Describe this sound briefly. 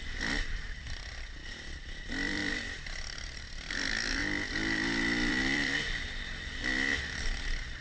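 Enduro dirt bike engine heard from on board, its pitch rising and falling again and again as the throttle opens and closes, with the chassis clattering over rough ground.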